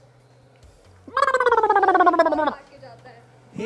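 A person's voice making one drawn-out, wordless vocal sound, starting about a second in and falling steadily in pitch for about a second and a half, with a rough, buzzing texture.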